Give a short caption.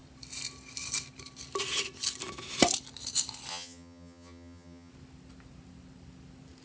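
Dry glitter and sprinkles shaken out of paper cups onto slime in a glass dish: clusters of scratchy, crackling rustles.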